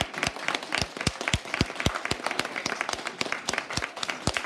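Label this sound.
applause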